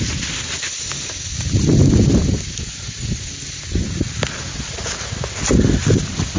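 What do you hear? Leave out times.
Gusty wind rumbling on the microphone, with light rustling.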